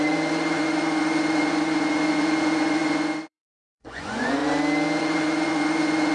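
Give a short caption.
Vacuum cleaner switched on.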